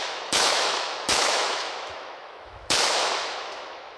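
A Gen 3 Glock 17 9mm pistol firing three shots, the last after a longer pause, each with a long echoing decay.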